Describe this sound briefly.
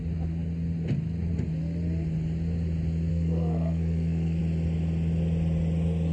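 John Deere farm tractor with a front loader driving past, its engine running at a steady speed.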